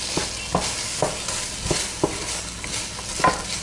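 Wooden spoon stirring chicken in a thick sauce in a pan, knocking against the pan several times at an uneven pace, over a steady sizzle of frying.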